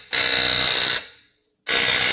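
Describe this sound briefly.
HeatSign handheld dot-peen marking machine's pin rapidly hammering into a metal plate: a loud buzzing rattle in repeated short bursts with brief pauses between them as it stamps one character after another.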